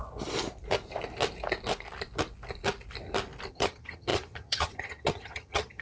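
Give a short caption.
Close-miked eating of spicy cold mixed noodles (bibim-guksu).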